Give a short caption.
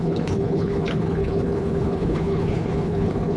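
Soft eating sounds: a fork cutting into a baked stuffed tomato on a plate.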